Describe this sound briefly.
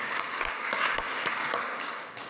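Audience applause.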